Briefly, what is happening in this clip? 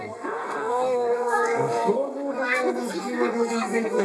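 A crowd of small children talking and calling out at once, many voices overlapping with no single speaker standing out.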